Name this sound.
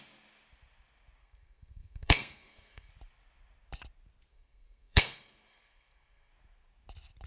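pistol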